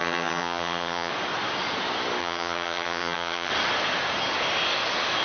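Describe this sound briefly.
Boeing 777-200F's twin GE90 turbofans running at low taxi power: a steady rush of jet noise with a faint high whine.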